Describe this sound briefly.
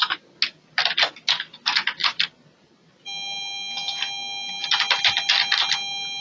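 Computer keyboard typing in quick bursts of keystrokes.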